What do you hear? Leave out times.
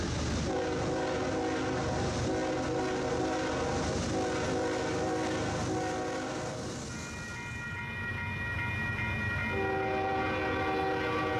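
Freight diesel locomotive horn sounding the grade-crossing signal as the train approaches: two long blasts, a short one.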